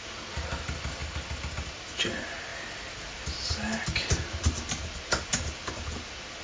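Computer keyboard typing and mouse clicks, a scattering of sharp clicks through the middle, over a faint low rumble.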